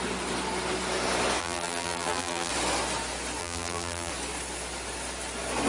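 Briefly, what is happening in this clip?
Plastic crusher running and grinding up a PPR pipe fed into its chute: a steady mechanical din over a low motor hum.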